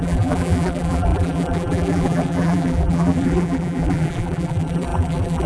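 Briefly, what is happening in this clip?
Wind rushing hard over the microphone on a Yamaha MT-07 at highway speed, with the bike's parallel-twin engine running under it.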